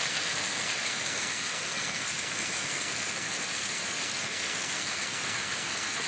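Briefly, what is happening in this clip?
Jute mill machinery running steadily: the roll-forming machine winding jute sliver into a large roll, with the mill's other processing machines running around it, making a loud, even mechanical noise.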